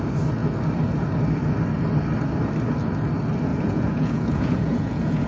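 Electric kettle heating water toward the boil: a steady, low rushing rumble without a break.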